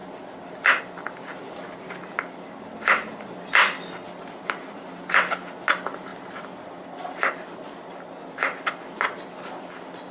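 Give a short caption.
Kitchen knife cutting raw potato into sticks on a plastic cutting board.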